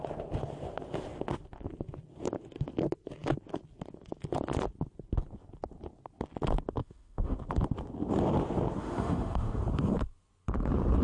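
Beeswax-coated cotton food wrap (Bee's Wrap) crinkling and crackling as long acrylic nails press, scratch and fold it: irregular small snaps and clicks, turning into a denser rubbing rustle about two thirds of the way through.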